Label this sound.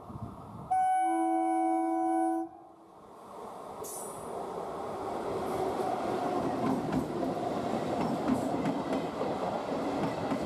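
train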